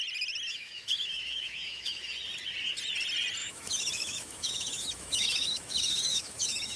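Budgerigars chirping and warbling in a quick, continuous high chatter. The chatter grows louder in bouts from about four seconds in.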